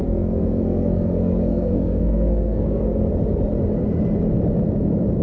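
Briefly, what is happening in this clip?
Steady low rumble of road and engine noise from a slow-moving vehicle carrying the camera, picking up speed from walking pace to about 26 km/h.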